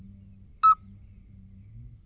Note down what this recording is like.
Below two rubbish bins, we heard two small Common midwife toad. It's a small frog which makes repetitive tuu tuu tuu tuu. Without experience, you could think it's a Eurasian Scops Owl. But, below a rubbish bin, this could be a problem to find that kind of bird ! The midwife toad has extremely beautiful gold silver eyes. I put the recorder near the frogs, but unfortunately people is speaking at the entrance of the cemetery.